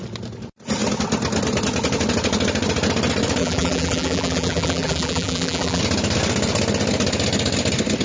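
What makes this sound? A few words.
concrete mixer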